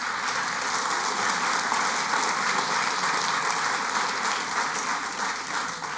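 A large audience applauding, a dense patter of many hands clapping, fading near the end.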